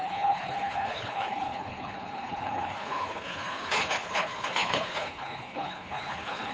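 Battery-powered remote-control toy stunt car running: its small electric motors whine steadily and its plastic wheels rattle on the stone floor. A quick series of sharp knocks about four to five seconds in as it bumps into the wall and tips over.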